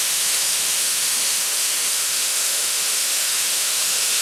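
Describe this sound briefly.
Steady hiss of falling water: a thin waterfall spilling over rock amid falling rain and sleet.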